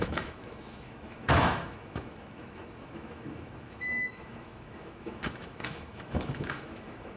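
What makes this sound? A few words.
washing machine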